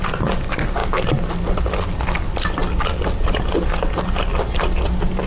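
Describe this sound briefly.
Close-miked chewing and crunching of a laver-wrapped bite of rice, Spam and kimchi: irregular wet mouth clicks and crunches.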